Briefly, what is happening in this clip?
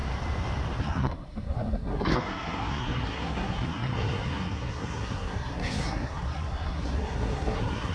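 Wind buffeting the camera microphone in flight under a paraglider: a loud, steady rushing heavy in the low end, with a few brief lulls.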